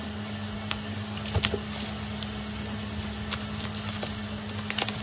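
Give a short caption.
Scissors cutting through bubble wrap packaging: scattered snips, crackles and plastic crinkling. A steady low hum runs underneath.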